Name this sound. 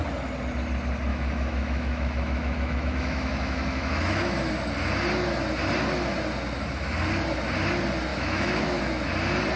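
truck engine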